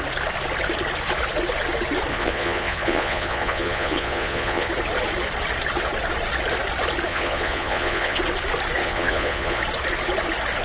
Chastre, Belgique - Houssière river
The small Houssière river, in a bucolic landscape. During all recording, a cat is looking to this strange scene, and is rolling on the ground :)
Chastre, Belgium, 14 August 2016